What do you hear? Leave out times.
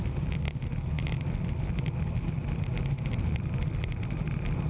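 Wind buffeting a bike-mounted camera's microphone on a fast bicycle descent.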